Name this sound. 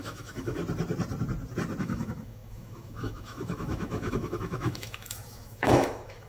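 glue applicator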